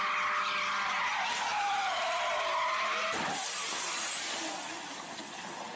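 Car tyres squealing in a long skid, the squeal wavering in pitch. About three and a half seconds in comes a sudden crash, then a hissing scrape that dies away.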